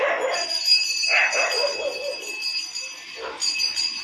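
Bells jingling steadily, with a few short dog barks.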